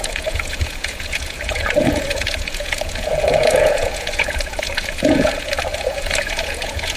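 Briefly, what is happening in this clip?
Underwater water noise recorded while snorkeling.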